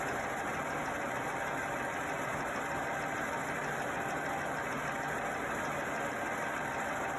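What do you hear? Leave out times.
Hitachi Seiki knee-type milling machine running, a constant mechanical hum with a faint steady whine.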